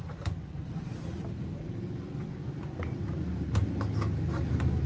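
A steady low rumble that grows louder about three and a half seconds in, with a few light plastic clicks from the track saw's plunge and depth-stop parts being handled.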